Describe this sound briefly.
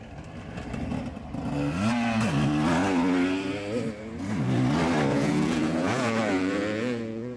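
Dirt bike engines revving up and down as several off-road motorcycles ride past one after another, the pitch rising and falling repeatedly, with each bike swelling louder as it nears and fading as it goes.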